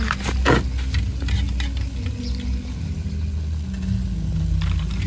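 Apple snail shells clicking sharply twice as they are handled and set on a wire grill rack, over a steady low outdoor rumble.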